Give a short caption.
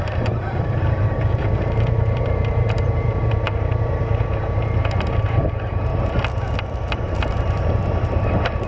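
Side-by-side UTV engine running steadily while driving a rough dirt trail, with frequent short clatters and knocks from the bumpy ride.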